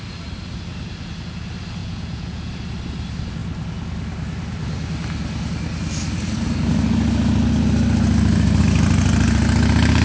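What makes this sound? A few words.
engine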